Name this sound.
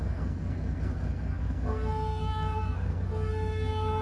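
ferry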